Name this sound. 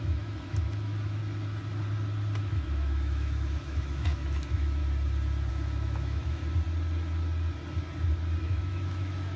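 rumble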